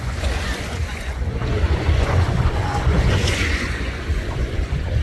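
Wind buffeting the microphone in uneven low gusts over the hiss of sea waves washing ashore, with one louder wash a little past the middle.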